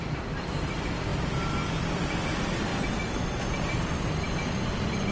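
Road traffic: cars passing with a steady low rumble, and a faint high beep repeating about twice a second.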